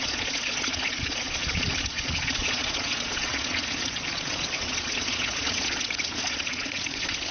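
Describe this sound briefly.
Concrete frog fountain's four water jets splashing and trickling steadily into the stone basin.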